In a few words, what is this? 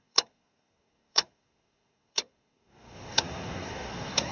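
clock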